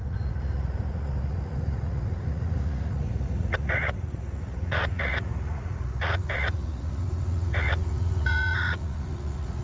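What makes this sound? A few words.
locomotive horn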